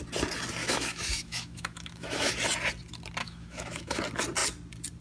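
Packing peanuts and cardboard rustling and scraping as a hand digs the peanuts out of a shipping box, in short, irregular scrapes and rustles.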